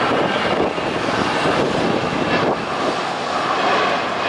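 Jet engines of Airbus A320 airliners, a steady loud rushing noise, as one climbs out after takeoff and another rolls along the runway.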